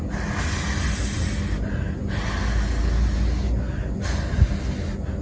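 A person breathing close to the microphone: three long breaths of hiss with short pauses between them, and one sharp click about four and a half seconds in.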